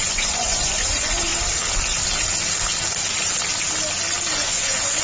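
Onion paste just dropped into hot oil in a kadai, frying with a steady, dense crackling sizzle like rain.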